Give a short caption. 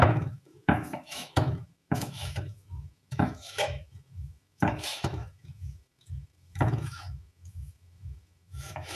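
Kitchen knife cutting ripe tomatoes into wedges on a wooden cutting board: irregular, faint knocks of the blade against the board, with short pauses between cuts.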